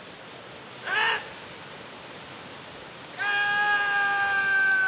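Drawn-out shouted parade-ground commands: a long call held on one slightly falling pitch that drops away at its end, a short shout about a second later, then another long held call starting about three seconds in.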